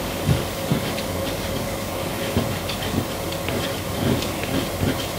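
Pastel stick dabbed and stroked on pastel paper: faint scattered light taps and scratches, with a short scrape right at the start.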